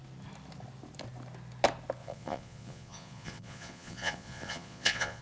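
Scattered knocks and clinks of kitchen handling as chopped vegetables are moved from a cutting board into the water of an electric food steamer. There are about half a dozen separate knocks, the sharpest about two seconds in, and a few short ringing clinks just after three seconds, over a low steady hum.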